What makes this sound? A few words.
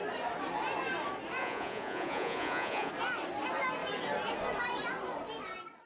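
crowd chatter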